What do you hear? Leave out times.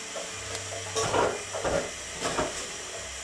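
Wooden spatula scraping and stirring a crumbly maize-meal (kawunga) mixture in an aluminium pot, in several bursts of strokes over a steady hiss.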